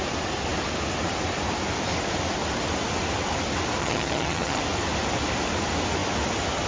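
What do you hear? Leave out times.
Rushing water of a fast-flowing stream tumbling over boulders in rapids below a waterfall.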